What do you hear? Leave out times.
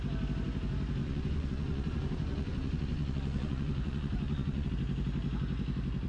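Kawasaki Ninja 400 parallel-twin engine with an aftermarket slip-on exhaust, idling steadily on fresh oil.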